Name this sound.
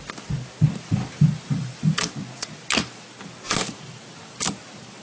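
slime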